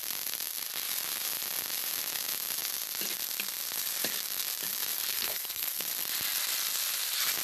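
Crushed lemongrass and chili sizzling and crackling in a hot wok of oil and a little water, stirred with a metal spatula. The sizzle swells briefly near the end, with one sharp knock.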